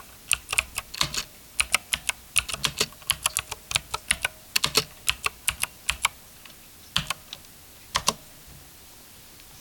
Sound effects > Other mechanisms, engines, machines
Very slow typing on a mechanical keyboard. Recorded using a Pyle PDMIC-78
computer, key, keyboard